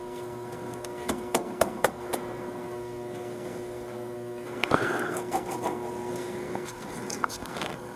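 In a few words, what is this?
metal parts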